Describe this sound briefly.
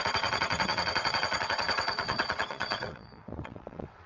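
Montana 1000E hydraulic post driver hammering a 6x6 wooden fence post into the ground. A brief burst of blows comes first.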